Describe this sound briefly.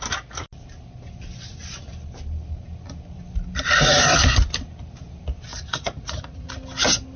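Canon PIXMA TS8320 inkjet printer feeding and printing paper, a faint steady whir. Later a rotary paper trimmer is worked.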